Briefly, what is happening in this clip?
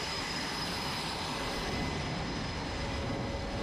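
Jet engines running on an aircraft carrier flight deck: a loud, steady roar with a high turbine whine over it.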